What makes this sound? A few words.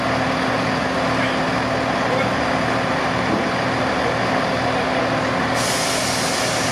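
diesel train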